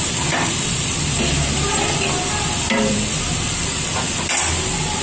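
Sliced onions, garlic and bay leaves frying in hot oil in a nonstick pan, a steady sizzle, with four short sharp knocks scattered through it. The onions are fried brown for the tempering (baghar) poured over dal.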